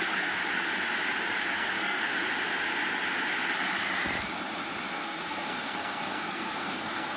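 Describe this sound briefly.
Steady rush of a rocky mountain stream, water spilling over small cascades between boulders.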